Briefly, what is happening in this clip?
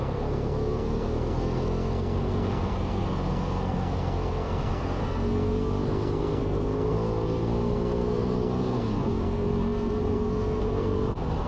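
2011 Honda Rancher 420 ATV's single-cylinder engine running as it rides a dirt trail, heard close up from the handlebars.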